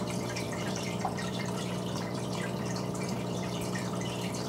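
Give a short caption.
Aquarium pump humming steadily, with faint dripping and trickling water over it.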